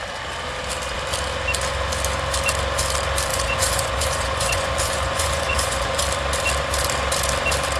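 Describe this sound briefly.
Film projector running.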